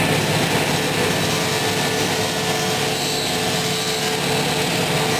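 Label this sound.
table saw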